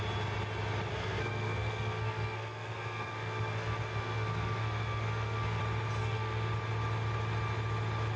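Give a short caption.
Caterpillar 3208 turbo diesel V8 engine running steadily, with higher whining tones above it that shift in pitch a couple of times.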